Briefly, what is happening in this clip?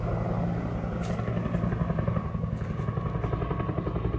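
Bell UH-1 'Huey' helicopter flying overhead.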